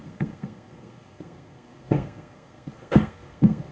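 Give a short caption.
Handling sounds of bread rolls and a table knife on a wooden cutting board while the rolls are split and buttered.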